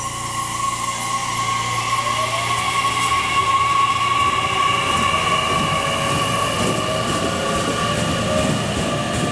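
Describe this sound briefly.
JR Kyushu 813 series electric train standing with a steady hum from its onboard equipment.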